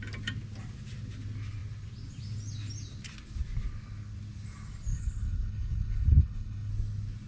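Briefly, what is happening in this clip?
Scattered small clicks and rustles of hands working the new mirror's wiring inside an open truck door: connectors being plugged together and the wires zip-tied to keep them clear of the window regulator. A low steady hum runs underneath.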